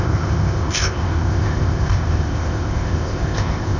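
Fingers mixing rice on a wooden plate close to a clip-on microphone: three faint clicks, over a steady low hum.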